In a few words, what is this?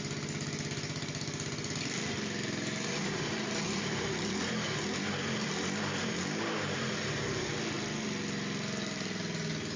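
moped engine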